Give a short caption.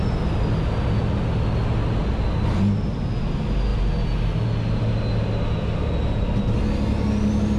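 MAN race truck's diesel engine running hard at speed, heard loud from inside the cab. A high whine falls and climbs again several times over the engine noise, with brief dips in the sound a few times.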